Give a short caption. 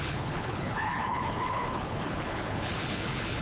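Steady machine noise from a car-body assembly line of industrial robots.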